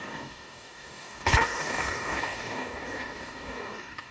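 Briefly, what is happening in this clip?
A mountain bike hitting the rocky ground.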